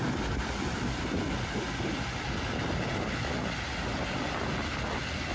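Highway coach's diesel engine and tyres passing close by, a low rumble that is loudest at the start and fades as the coach pulls away.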